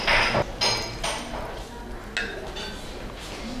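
Spatula scraping caramelized apple pieces out of a bowl onto dough: two short scrapes with a light clink of the bowl, then a single sharp tap about halfway through.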